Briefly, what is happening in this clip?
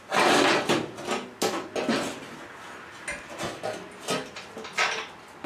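Irregular clanks and knocks of metal parts and tools being handled.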